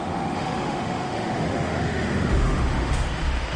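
Mahindra Scorpio SUV approaching and pulling up, its engine and tyre noise growing steadily louder, with a deeper rumble coming in after about two and a half seconds.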